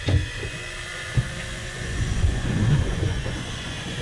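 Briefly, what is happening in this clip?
Electric deep-drop fishing reel, powered from a 12 V battery, winding line in: a steady motor whine that wavers slowly in pitch, over low rumbling and irregular thumps.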